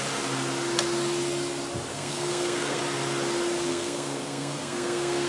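Simplicity 7350 upright vacuum's 12-amp two-stage motor running steadily, a hum with a rushing airflow hiss. One sharp click about half a second in.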